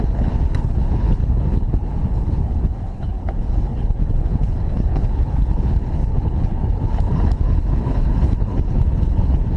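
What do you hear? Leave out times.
Airflow rushing over the microphone of a camera mounted on a hang glider's wing in flight.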